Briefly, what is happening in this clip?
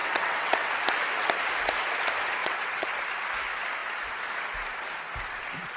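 Audience applauding at the close of a speech.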